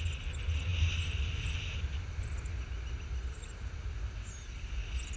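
Wind buffeting the microphone in flight under a tandem paramotor wing: a steady low rumble, with a higher hiss that fades about two seconds in.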